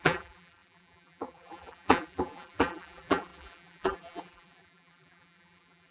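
Chalk drawing on a blackboard: about a dozen short, quick chalk strokes and taps, stopping about two-thirds of the way through.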